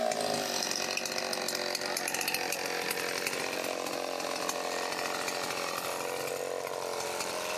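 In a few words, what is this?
chainsaw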